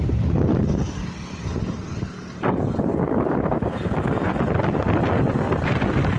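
Wind buffeting a phone microphone over the rumble of a moving road vehicle, easing for a moment about a second in and picking up again shortly after.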